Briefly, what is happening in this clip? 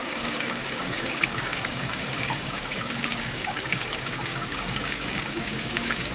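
Steady rush of flowing water.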